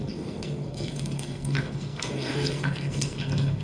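A few faint, light clicks and taps from a plastic fruit cup being handled over a sink, against a low steady room hum.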